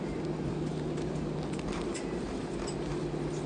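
Airliner cabin noise as the jet rolls along the runway after touchdown: a steady engine rumble with a low, even hum, and a few light clicks and rattles from the cabin.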